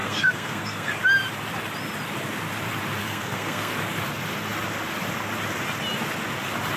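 Motorboat running at speed while towing a tube: a steady rush of churning wake water and engine noise. Two brief high-pitched voice sounds stand out about half a second and a second in.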